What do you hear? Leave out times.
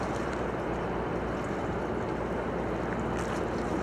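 Steady, faint drone of a ship's engine moving in port, mixed with the rush of water.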